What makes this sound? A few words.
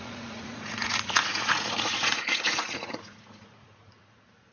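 car tyre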